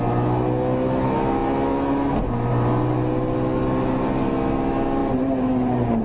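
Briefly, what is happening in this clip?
Opel Kadett E rally car's 1.6-litre 16-valve engine, heard from inside the cabin, revving hard through the gears with its pitch rising and falling over and over.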